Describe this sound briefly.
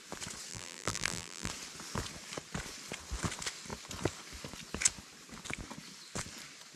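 Several hikers' boots stepping past close by on a dirt and rock track strewn with dry leaves and sticks: irregular crunches and knocks, one step after another.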